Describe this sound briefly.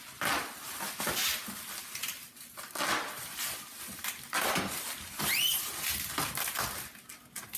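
Bubble wrap crinkling and rustling as it is handled and pulled off a long rifle, with irregular sharp crackles throughout.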